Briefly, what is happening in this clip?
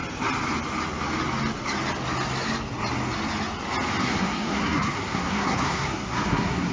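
KamAZ dump truck's V8 diesel engine running hard with a steady, loud drone while the truck slides sideways through a drift on snow and ice.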